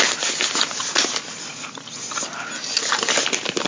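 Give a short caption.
Crinkling and rustling of a mailer envelope being handled and its flap pulled open.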